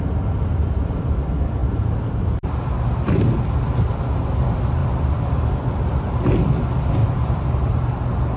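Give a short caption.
Car cabin road noise while driving on a wet highway: a steady low engine and tyre drone with tyre hiss.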